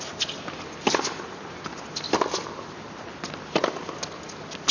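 Tennis ball struck back and forth with rackets in a rally on a hard court: five sharp hits, about one every second and a quarter, over a low arena hum.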